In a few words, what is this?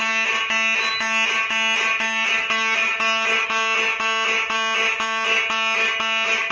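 fire alarm horn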